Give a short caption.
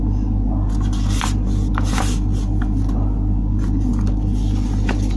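A square sheet of origami paper rustling and crinkling as it is handled, with a few sharp crackles, over a steady low hum.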